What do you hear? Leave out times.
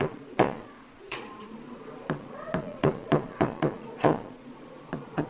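A series of sharp, irregular taps and knocks on metal, about a dozen, some close together, from working on a small DC motor's end bracket and bushing.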